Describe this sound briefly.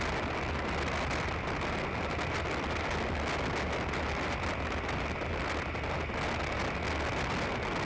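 Derbi Terra Adventure motorcycle cruising at a steady speed, its engine running evenly under heavy wind rushing over the bike-mounted camera's microphone.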